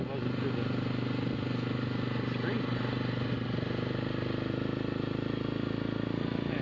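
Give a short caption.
ATV engine running steadily as the quad rides along a dirt trail.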